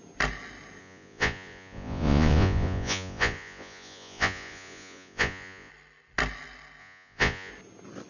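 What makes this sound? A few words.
aerosol spray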